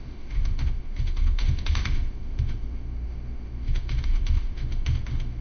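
Computer keyboard keys being typed in two quick runs, entering a username and then a password, with a pause of over a second between them. A steady low hum runs underneath.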